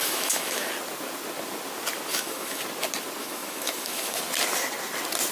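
Paper pages of a handmade junk journal being handled and turned: faint rustling with a scattering of light clicks and taps.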